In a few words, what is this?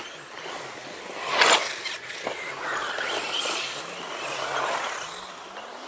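RC car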